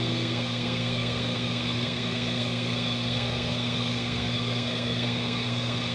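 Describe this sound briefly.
A steady low hum over an even hiss, unchanging throughout.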